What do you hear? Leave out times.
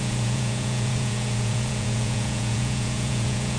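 A steady, unchanging low hum, with no other events.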